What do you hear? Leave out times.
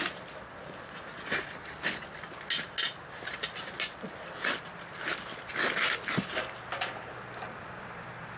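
Irregular metallic clinks, knocks and scrapes of foundry tools around a crucible and sand mold.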